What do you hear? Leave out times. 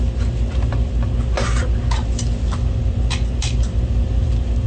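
Scattered small clicks and metal taps of screws and a hand screwdriver being worked into a projector's sheet-steel chassis.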